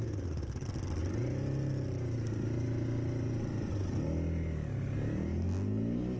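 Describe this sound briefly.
Dual-sport motorcycle's single-cylinder engine heard from the rider's own bike, accelerating up through the gears, its pitch climbing and dropping at each shift.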